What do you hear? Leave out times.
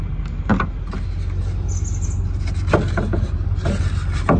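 Front and back halves of a hard plastic (PC and TPU) waterproof phone case being handled and snapped together by hand.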